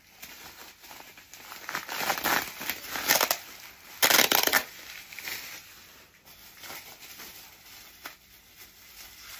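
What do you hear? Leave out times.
Bubble wrap crinkling and rustling in irregular bursts as it is handled and pulled away from ceramic plates.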